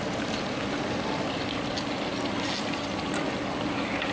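Steady outdoor background noise with a faint low hum and a few faint clicks in the second half.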